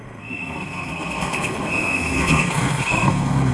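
Rally car engine approaching at speed along the stage, growing steadily louder until the car is close by near the end.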